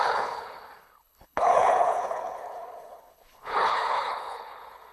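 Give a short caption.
A man imitating Darth Vader's respirator breathing into his cupped hands: four long, heavy breaths, each starting suddenly and dying away.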